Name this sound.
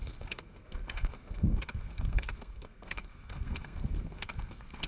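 footsteps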